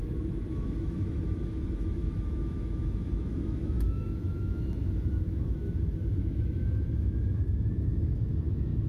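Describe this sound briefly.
Boeing 737-900's CFM56-7B turbofan engines heard from the cabin over the wing, spooling up for takeoff.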